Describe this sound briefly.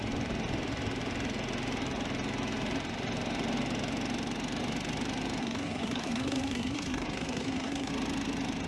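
Small gasoline engine of a Snowdog tracked snow machine running steadily under throttle as it drives over grass.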